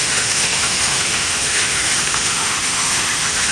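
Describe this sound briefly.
Water gushing steadily from a pipe in the wall of an empty tiled pool and splashing onto the tile floor below.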